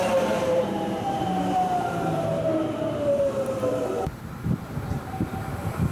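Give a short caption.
Commuter electric train, a JR West 207 series, braking into the station.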